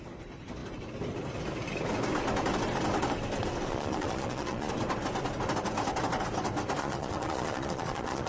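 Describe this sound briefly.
Roller coaster train climbing the chain lift hill of Storm Chaser, a Rocky Mountain Construction steel-on-wood hybrid coaster.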